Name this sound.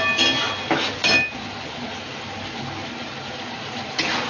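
ladle stirring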